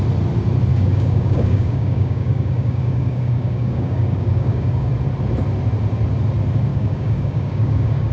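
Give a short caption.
Cummins ISL9 inline-six diesel engine of a 2012 NABI 40-foot transit bus, heard from inside the cabin, running steadily with a deep rumble.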